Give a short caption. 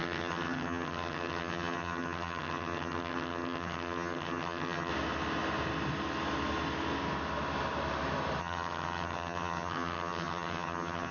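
Fire truck engine running steadily.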